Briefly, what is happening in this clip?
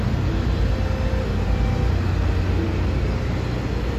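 Steady low rumble of outdoor city ambience by the harbour, with a faint hum mixed in.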